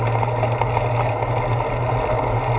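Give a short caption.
Steady wind and road rumble on a handlebar-mounted GoPro Hero 4 on a moving bicycle, with scattered sharp clicks and knocks.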